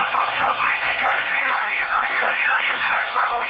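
Amateur-radio voice on 40 m single-sideband (LSB), heard through a Kenwood TH-F7 handheld's speaker. The voice is thin and band-limited, with a faint steady tone under it. A brief click comes right at the start, before the audio comes in.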